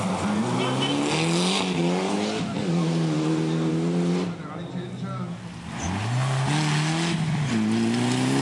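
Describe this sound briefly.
Mitsubishi Lancer Evolution rally car engine revving hard through the gears: its pitch climbs and drops sharply at each gear change, again and again. It grows louder and fainter as the car comes near and moves away through the corners.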